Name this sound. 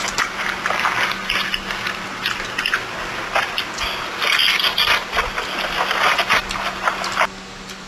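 chewing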